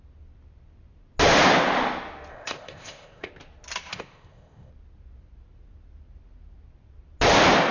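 Two loud rifle shots from a Savage B17 bolt-action rimfire in .17 HMR, about six seconds apart, each with a short echoing tail. Sharp metallic clicks of the bolt being worked follow the first shot.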